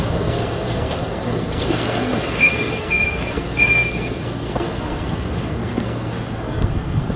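A steady low mechanical hum, like a vehicle or machine running nearby, that fades out near the end. Three short high beeps of the same pitch sound in the middle.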